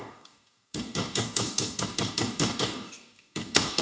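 Hammer tapping rapidly on a small plastic relay housing clamped in a bench vise, about five or six strikes a second, to crack the case open for its silver contacts and copper coil. The tapping breaks off briefly about three seconds in and resumes.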